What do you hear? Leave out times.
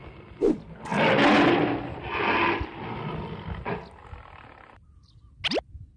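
A tiger roaring: a series of rough roars.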